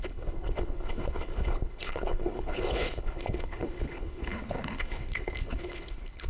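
Chewing a mouthful of spaghetti and meatballs, with wet mouth clicks and smacks, and a few sharp clicks of a metal fork against the glass baking dish near the end.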